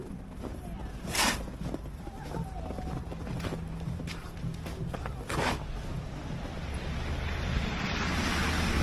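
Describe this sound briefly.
Footsteps through snow on a city sidewalk.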